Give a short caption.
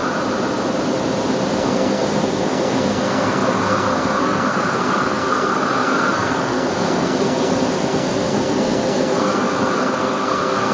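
Dörries SD 600/6500 CNC vertical turning lathe running.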